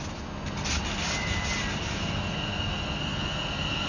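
Electric multiple-unit train pulling out of the platform: a low rumble with a few sharp clicks about a second in. A steady high whine sets in about two seconds in and grows stronger.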